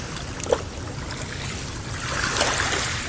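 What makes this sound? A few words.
waves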